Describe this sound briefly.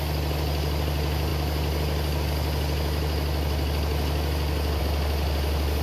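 Log band sawmill running steadily, its band blade ripping through a large suar (rain tree) log.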